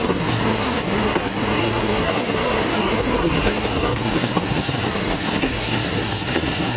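Passenger train running along the track, heard from an open carriage window: a steady rumble of wheels on the rails.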